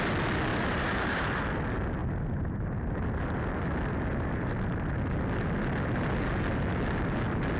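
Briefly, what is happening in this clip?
Loud, steady rush of air buffeting the onboard camera's microphone as the RC glider flies, with the hiss swelling and easing several times.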